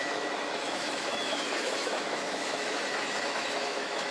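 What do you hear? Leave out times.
Double-stack intermodal well cars rolling past on steel wheels: a steady clatter and rumble of wheels on rail, with faint high-pitched wheel squeal.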